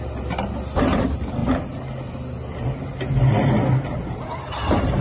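Hydraulic eccentric ripper (Xcentric Ripper XR22) on a tracked excavator, its tooth vibrating into rock over the steady drone of the machine. Rock cracks and crunches sharply several times, about a second in and again near the end.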